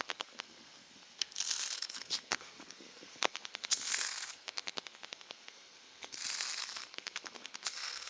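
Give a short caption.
A bat grounded on a bed sheet, flapping its wings against the fabric. Short bursts of rustling come several times, between trains of rapid sharp clicks.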